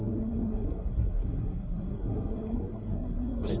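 Nissan 350GT's naturally aspirated 3.5-litre V6 heard from inside the cabin, running at a fairly steady pitch as the car drives along.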